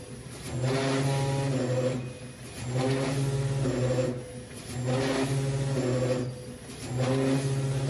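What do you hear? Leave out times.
Automatic rotary cup-filling machine running with a steady mechanical hum.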